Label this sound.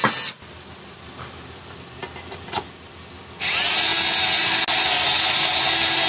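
power drill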